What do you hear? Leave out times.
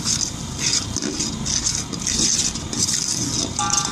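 Slotted steel spoon stirring powdered spices into hot oil and garlic-ginger paste in a steel pot, with sizzling and metal clinks and scrapes against the pot.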